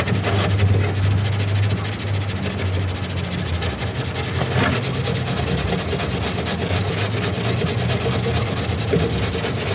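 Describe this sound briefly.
180-grit sandpaper on a hand block rubbed quickly back and forth over dried body filler on a classic Mini's rear body panel.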